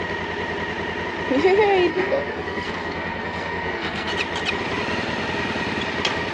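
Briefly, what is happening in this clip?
Small dual-sport motorcycle engine idling steadily.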